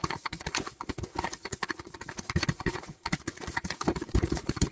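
A rolling pin rolling out a ball of yeast dough on a plastic pastry mat: a quick, uneven run of small clicks and knocks, louder in the second half.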